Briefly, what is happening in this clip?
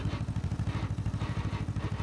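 A John Deere M tractor's vertical two-cylinder engine running steadily while the tractor drives along, its even firing pulses close to the microphone.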